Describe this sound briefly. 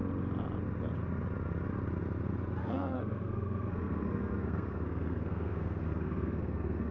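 Motorcycle engine running steadily at low speed, heard from the rider's own bike, with other motorcycles passing and revving close by. Their engines sweep up and down in pitch a few times.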